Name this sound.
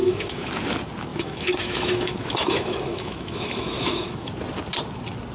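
wrench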